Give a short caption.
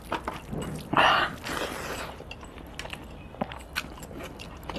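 A person eating chicken leg pieces in green masala with rice by hand, close to the microphone: chewing and biting, with many short wet clicks and smacks.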